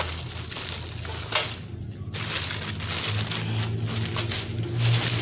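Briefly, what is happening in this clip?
Clear plastic bag crinkling as hands pull a boxy voltage stabilizer out of it, on and off with short pauses.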